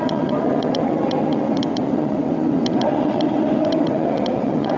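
Light, uneven clicking, about three ticks a second, from the handheld action camera and gimbal rig, over the steady hum of a railway station.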